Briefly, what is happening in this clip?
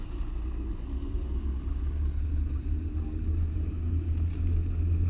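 Wind rumbling steadily on the camera's microphone as the rider glides along a zipline, with the trolley running on the steel cable as a faint high whine.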